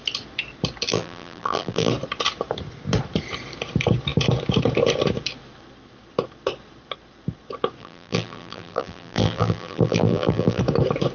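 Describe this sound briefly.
Handling and tool noise from taking apart a Seagate ST410800N hard drive.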